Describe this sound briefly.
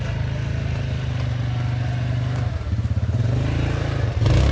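ATV engine running steadily as the quad pushes through thick brush.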